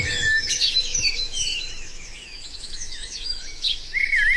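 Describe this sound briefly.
Garden birdsong: several small birds singing and chirping, a steady stream of short, high, sliding notes and trills.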